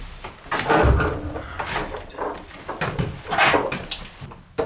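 Clunks and knocks of a refrigerator door being handled and fitted: a string of separate short knocks and thuds, with no steady sound between them.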